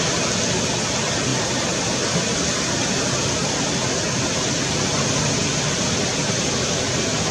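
Steady rushing of a shallow stream flowing over a stony bed.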